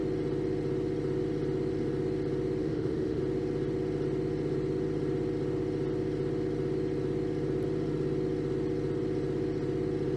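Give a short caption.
A steady, unchanging drone made of several low held tones.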